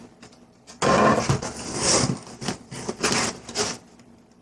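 Cardboard box flaps and crumpled newspaper packing being handled and rustled as a shipping box is opened, in several short bursts that start about a second in.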